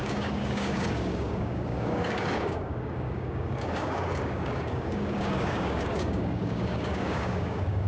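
Humvee convoy driving: diesel engines running steadily with a low drone, with swells of road and wind noise coming and going as vehicles pass. Near the end one engine revs up.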